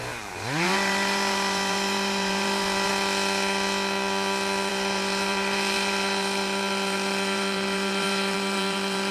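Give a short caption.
Husqvarna 535LK two-stroke combi engine driving a power brush, running at a high, steady speed.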